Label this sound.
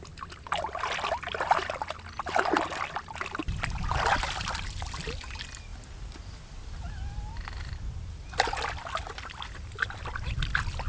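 water splashing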